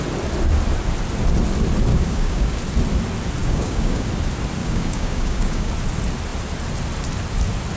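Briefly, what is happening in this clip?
Steady rain with rolling thunder.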